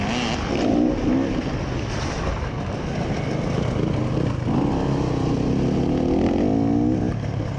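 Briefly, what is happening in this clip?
Enduro dirt bike engine running under load, heard from on the bike, its pitch rising and falling continually as the throttle is opened and closed.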